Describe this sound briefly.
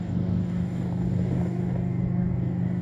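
Steady low hum of a city bus running, heard from inside its passenger cabin.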